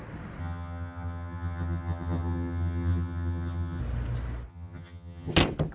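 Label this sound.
vehicle engine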